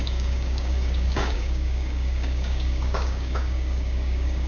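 Minced garlic and chopped celery frying in butter and oil in a frying pan, a faint sizzle with a few light taps, about one and a half, three and three and a half seconds in. Under it runs a loud, steady low hum.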